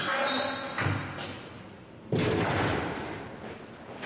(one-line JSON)
{"title": "Via Maria Ausiliatrice, Torino, Italy - Ambience at Casa Mamma Margherita", "date": "2015-03-18 18:05:00", "description": "Waiting near the reception at Casa Mamma Margherita, a woman closes her office and leaves to go home, her voice echoing down the marble corridor.", "latitude": "45.08", "longitude": "7.68", "altitude": "244", "timezone": "Europe/Rome"}